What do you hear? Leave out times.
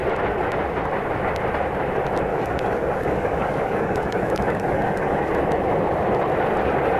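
Steam-hauled train running past, its carriage wheels clattering over the rail joints, the sound gradually fading as it draws away.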